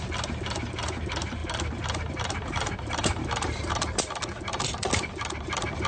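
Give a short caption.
Olds Type R stationary gas engine running steadily.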